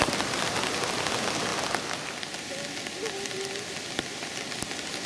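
Steady rain falling, with scattered sharp drops ticking close by.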